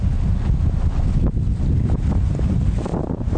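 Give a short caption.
Strong wind buffeting the microphone over the rush of sea water along a sailing yacht's hull as it moves through choppy water.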